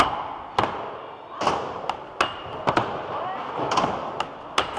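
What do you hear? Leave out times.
Skateboards rolling on a wooden skatepark floor, with a string of sharp pops and slaps from boards being popped and landed.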